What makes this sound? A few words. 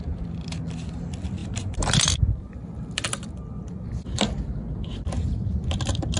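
dent puller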